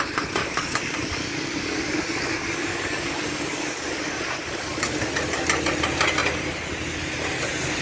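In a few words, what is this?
hydraulic breaker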